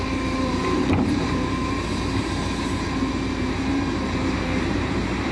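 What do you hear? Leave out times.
Caterpillar M322F wheeled excavator working: its diesel engine and hydraulics run steadily, the pitch dipping and rising slightly as the boom and bucket take load.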